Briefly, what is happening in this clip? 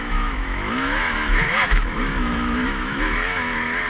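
Dirt bike engine being ridden hard, the revs climbing and dropping again and again as the rider works through the gears, with occasional knocks and rattles as the bike bounces over rough ground.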